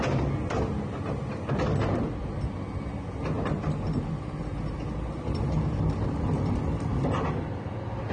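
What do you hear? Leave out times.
Komatsu PC400 hydraulic excavator working: its diesel engine runs steadily under many sharp knocks from the moving boom and bucket.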